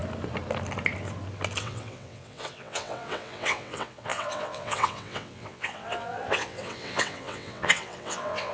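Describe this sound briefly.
Close-miked eating: repeated crunchy bites and chewing.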